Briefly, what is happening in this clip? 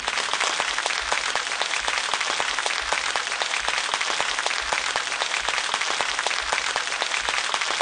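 Theatre audience applauding.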